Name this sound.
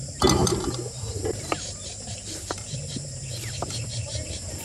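knife chopping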